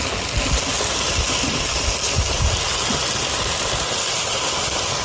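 Onion and tomato masala sizzling steadily in a pan over a wood fire, with a few soft knocks.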